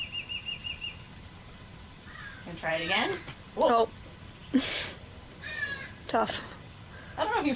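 A common marmoset's high, wavering trill lasting about a second and a half, fading out near the start. It is followed by a few short, wordless voice sounds, the loudest about three and a half seconds in.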